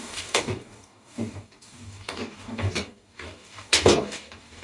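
A red fox gnawing a bar of soap on a bathtub floor: irregular knocks and scrapes of teeth and soap against the tub, the loudest about three and a half seconds in.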